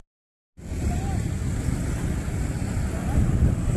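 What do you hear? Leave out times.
Street traffic noise from motorcycles and cars idling and passing, with wind rumbling on the microphone.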